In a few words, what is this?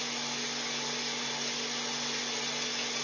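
stand mixer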